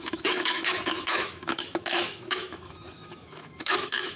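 Knife cutting into a thin plastic drink bottle: a rapid, irregular run of sharp crackles and scrapes from the plastic, with a short quieter gap about three seconds in.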